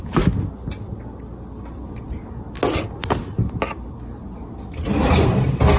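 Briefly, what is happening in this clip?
Kitchen items being handled and set down on a countertop.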